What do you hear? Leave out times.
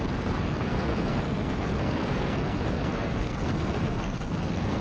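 Steady, loud rushing noise of an aircraft in flight, engine and wind heard from on board.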